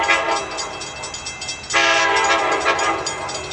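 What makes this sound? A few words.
train horn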